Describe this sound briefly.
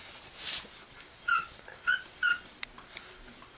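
Pencil drawing on a sheet of paper laid on a table: a few quick scratchy strokes.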